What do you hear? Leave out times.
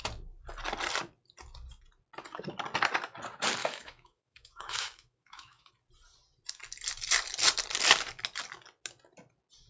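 A trading card hobby box having its plastic wrap torn off and its foil packs ripped open, in a run of irregular crinkling and tearing bursts.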